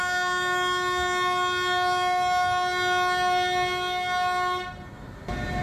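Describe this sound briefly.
A short high whistle.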